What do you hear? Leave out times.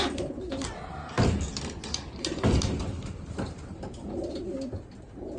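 Domestic pigeons cooing in a loft, a low warbling coo from several birds.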